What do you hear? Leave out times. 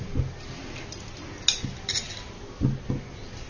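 A metal spoon clinking a few times against a glass bowl and a steel ladle as oil is spooned into the ladle, with a few soft knocks in between.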